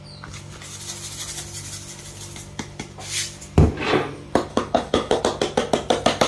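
A seasoning container knocks down on a table about three and a half seconds in. Then a tin of ground black pepper is shaken over a glass bowl, giving a fast, even run of sharp clicks, about seven a second.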